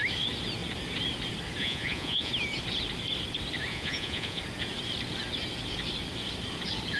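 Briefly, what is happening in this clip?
Chorus of many small birds chirping and twittering without a break.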